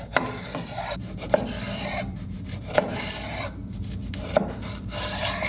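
Kitchen knife slicing a tomato on a bamboo cutting board. Rasping sawing strokes go through the skin and flesh, and each slice ends in a sharp knock of the blade on the board, four times about a second and a half apart.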